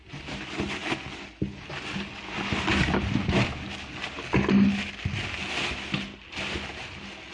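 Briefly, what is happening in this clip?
Plastic wrap, foam packing and cardboard rustling and crinkling as a bench drill press is handled out of its shipping box.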